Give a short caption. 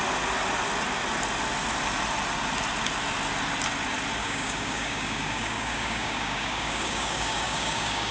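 Bobcat 331 compact excavator's diesel engine running steadily as it digs, heard from a distance and mixed with passing road traffic.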